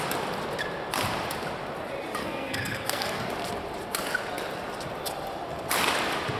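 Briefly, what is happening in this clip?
Badminton rally.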